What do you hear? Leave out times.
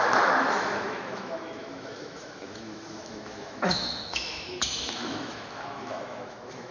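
Large sports-hall ambience with scattered sharp clicks of table tennis balls, short high-pitched squeaks and background voices.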